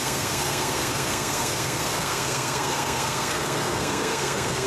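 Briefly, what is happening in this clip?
Diesel freight train passing.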